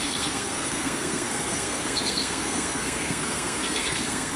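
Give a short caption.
Outdoor forest ambience: a steady hiss.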